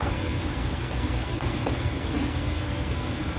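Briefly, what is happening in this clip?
Lenovo laptop keyboard keys tapped one at a time.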